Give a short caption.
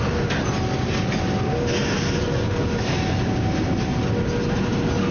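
Container flat wagons of a freight train rolling past during shunting: a steady low rumble with occasional wheel clanks.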